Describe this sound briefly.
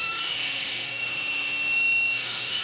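Table saw running with a steady motor tone and making three crosscuts through walnut for angled mallet heads.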